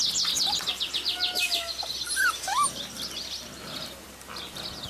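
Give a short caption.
Songbirds singing outdoors.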